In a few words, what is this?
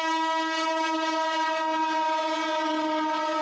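train horn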